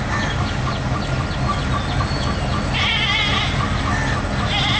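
A diesel locomotive pulling a passenger train slowly through a station, with a low, steady rumble. Two short, wavering high-pitched calls rise above it, the louder one about three seconds in and another near the end.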